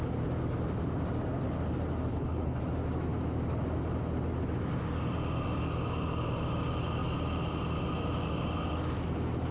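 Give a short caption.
CLAAS Mercator 50 combine harvester running steadily under load while cutting and threshing wheat, its engine and threshing machinery making a loud, even drone.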